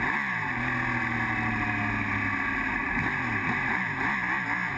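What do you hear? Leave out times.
Sport motorcycle engine heard from an onboard camera.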